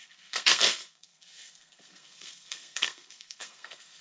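Bubble wrap crinkling as it is handled and pulled at around a boxed vinyl figure: one loud burst of crinkling about half a second in, then a few softer rustles.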